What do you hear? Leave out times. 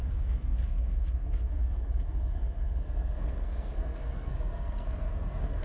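GE ES44DC diesel-electric locomotive's V12 engine running with a steady, heavy low rumble as the locomotive rolls slowly past at track level, with scattered clicks from the wheels on the rails.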